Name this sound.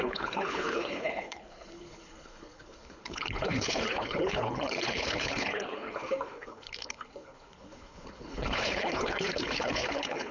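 scuba regulator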